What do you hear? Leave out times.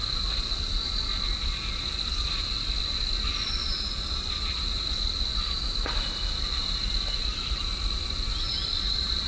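Forest ambience: a steady high-pitched insect drone.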